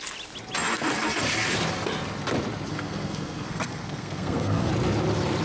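A car being got into and started: several sharp clicks and knocks, then the engine starts about four seconds in with a low rumble.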